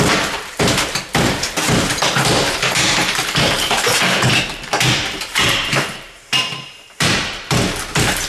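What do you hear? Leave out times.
Rapid, repeated hammer blows against a steel wall safe and the plaster-and-lath wall around it, with plaster breaking and crumbling loose.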